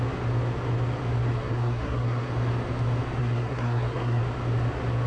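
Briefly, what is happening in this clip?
NuTone ceiling bathroom exhaust fan running: a steady low motor hum under the rush of air through the grille, wavering slightly in a regular beat.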